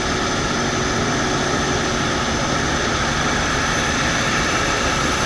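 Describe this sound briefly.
Steady jet whine from an Airbus A350-900 over the rumble of the pushback tug pushing it back, several high steady tones above an even noise, unchanging throughout.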